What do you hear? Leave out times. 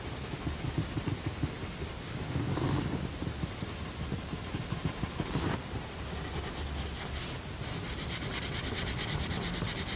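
Coloured pencil scratching across drawing paper in short strokes, laying in dark brown along the curls of hair.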